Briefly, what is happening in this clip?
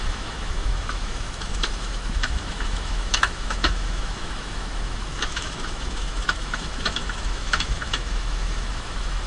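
Fishing reel clicking irregularly as a hooked fish is reeled in, a dozen or so sharp ticks over a steady low rumble.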